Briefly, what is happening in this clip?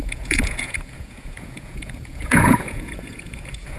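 Muffled underwater sound of water moving around an action camera on a snorkel dive, with a few dull knocks.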